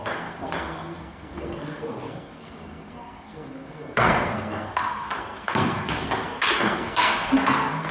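Table tennis rally: the celluloid ball clicking sharply off bats and table about twice a second, starting about three and a half seconds in, with low voices talking before it.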